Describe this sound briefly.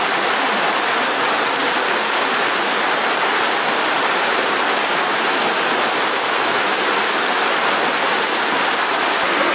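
Kozyrek waterfall on the Kobalar-Su river: a thin fall of water spilling over a rock ledge and splashing onto stone, a steady rushing hiss.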